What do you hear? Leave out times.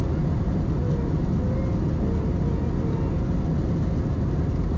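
Steady low rumble of the cabin noise inside an Airbus A321 climbing after takeoff: its jet engines running at climb power and air rushing past the fuselage.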